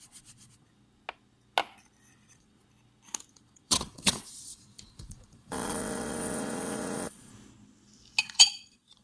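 Ground coffee rattles in quick light ticks into a metal espresso filter basket, then the basket clicks and clunks against the machine. About five seconds in, the espresso machine's pump buzzes steadily for a second and a half, and a few sharp clinks of metal and glass follow.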